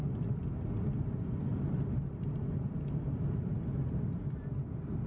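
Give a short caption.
Steady drone of an Airbus A340-600's economy cabin in cruise, the low hum of its four Rolls-Royce Trent 500 engines and the rush of airflow past the fuselage, even and unbroken.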